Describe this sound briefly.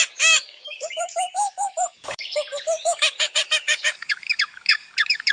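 A run of animal calls in several kinds.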